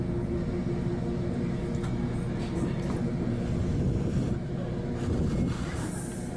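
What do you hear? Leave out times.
Metrolink commuter train running along the rails, heard from inside a passenger car.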